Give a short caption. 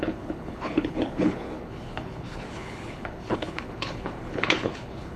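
Camera packaging being handled.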